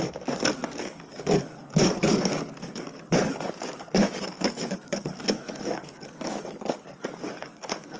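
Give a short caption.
Thin aluminium flexible dryer duct being crumpled and crushed by hand and stuffed into a plastic bucket: irregular crinkling and crackling.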